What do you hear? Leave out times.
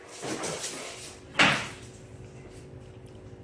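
Two dogs play-fighting: short bursts of scuffling and mouthing noises.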